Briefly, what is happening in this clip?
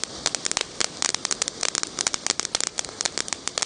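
Ground fountain firework spraying sparks.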